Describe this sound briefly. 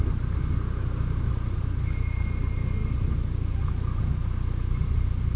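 A steady, flickering low rumble.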